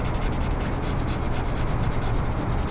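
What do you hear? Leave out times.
Shading on drawing paper with a pencil and a paper blending stump: steady scratchy rubbing in quick back-and-forth strokes.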